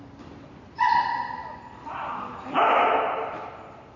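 Dog barking: a high, drawn-out yelp about a second in, then a louder bark near three seconds that rings on in the large metal-walled hall.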